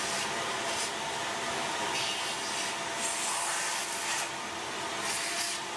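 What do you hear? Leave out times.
Shop vacuum running steadily with a constant motor hum, its hose sucking fine wood dust off a router's power switch.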